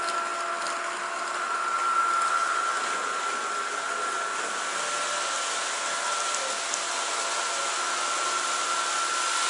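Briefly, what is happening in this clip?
HO-scale model trains running on a layout: the steady high whine of the locomotives' electric motors over the hiss and rattle of wheels on the track.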